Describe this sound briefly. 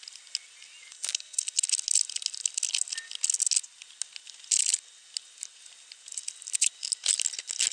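Irregular light clicks, taps and scrapes of hand tools and metal parts being handled while a 3D printer's power supply and wiring are worked on; the sounds are thin and high-pitched, with short gaps between them.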